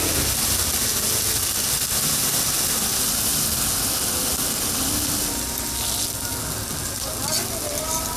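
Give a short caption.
Steady sizzle of food frying on a hot griddle.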